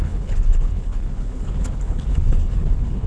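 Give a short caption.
Honda Mobilio's engine and road noise heard inside the cabin while driving: a steady low rumble, with a few faint clicks and rattles.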